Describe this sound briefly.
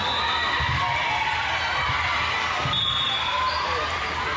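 Busy indoor volleyball hall: shoes squeaking on the sport court over and over, balls being struck and bouncing, and players' and spectators' voices echoing in the large room.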